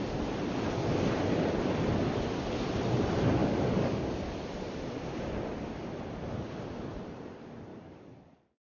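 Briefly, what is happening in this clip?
Ocean surf washing in and out.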